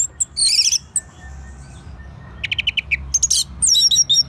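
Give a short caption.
Orange-headed thrush singing.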